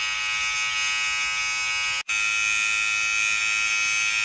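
Electric hair clippers running with a steady buzz as they shave a head down to short stubble. The buzz breaks off for an instant about two seconds in, then carries on.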